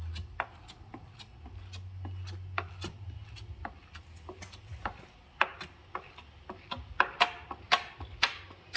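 Plastic card squeegee rubbing and scraping over wet window tint film on glass, pushing the water out: a run of short, irregular scrapes and clicks, getting louder and more frequent in the second half, over a low hum.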